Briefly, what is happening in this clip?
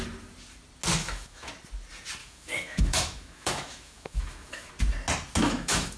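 A mini basketball being shot at a toy hoop with a plastic backboard, knocking against the backboard and bouncing on a hard tile floor.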